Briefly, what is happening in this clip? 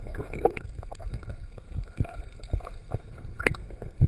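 Water gurgling and sloshing close to the microphone, broken by irregular knocks and splashes.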